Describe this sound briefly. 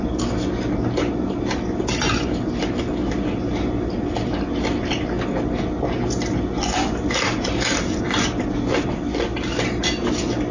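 Eating at a table.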